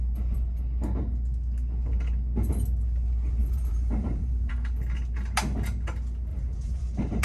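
Kintetsu Hinotori limited express train running, heard from inside the car: a steady low rumble with a knock from the wheels about every second and a half, and a couple of sharper clinks near the end.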